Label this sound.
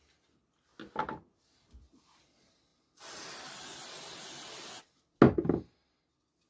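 spray can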